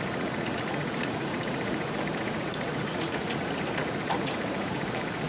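A handful of faint, irregular light clicks of a latch tool hooking stitches and working against the metal needles of a knitting machine, over near-silent room tone.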